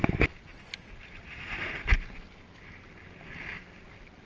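Small waves lapping against the shore's edge, swelling and fading, with a quick series of knocks right at the start and a single knock about two seconds in.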